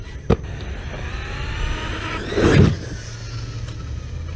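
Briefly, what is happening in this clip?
Arrma Kraton V4 6S RC truck's brushless motor whining up and down in pitch as it accelerates, with tyres churning gravel. Sharp knocks and thuds from jumps and landings break in several times.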